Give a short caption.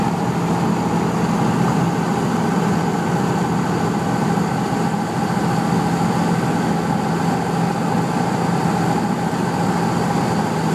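Cabin noise of a Cessna 172B in flight: the Continental O-300 six-cylinder engine and propeller running steadily over a constant airflow hiss.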